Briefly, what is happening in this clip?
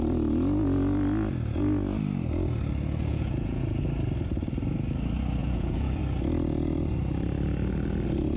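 Off-road motorcycle engine running under a rider, its pitch rising and falling again and again as the throttle is opened and closed along the trail.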